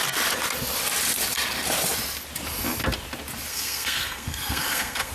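Light clicks and knocks from hands handling parts around an exposed car gear-shifter assembly, with two sharper clicks about a second and a half apart, over low background noise.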